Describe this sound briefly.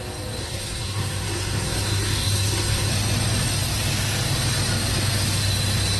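Norfolk Southern diesel freight locomotives approaching with a steady, low, pulsing engine rumble.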